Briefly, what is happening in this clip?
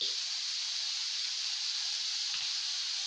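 Vegetables with soy and chilli sauce frying in oil in a pan, a steady sizzle.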